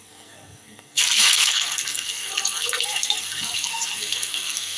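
Hot oil in a frying pan starts sizzling suddenly about a second in as a minced-chicken seekh kebab goes in, loudest at first and then a steady sizzle with small crackles.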